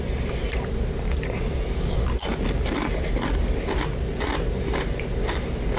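Close-up chewing of crunchy Flamin' Hot snacks: a string of irregular crunches as the mouthful is bitten and ground, with one sharp, louder crunch about two and a half seconds in.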